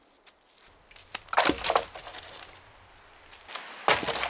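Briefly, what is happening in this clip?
Dry dead wood cracking and snapping as branches are broken for firewood.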